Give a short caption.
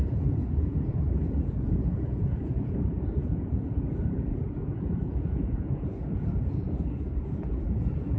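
Steady low rumble inside a high-speed train carriage as the train runs at speed.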